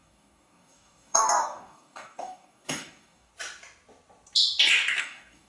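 African grey parrot making a run of short squawks, clicks and chirps, with a high squeak just before a longer, louder call near the end.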